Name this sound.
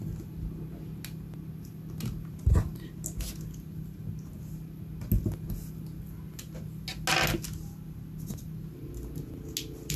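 plastic film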